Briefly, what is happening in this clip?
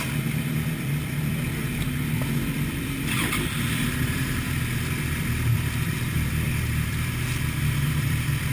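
Sport motorcycle engines idling steadily.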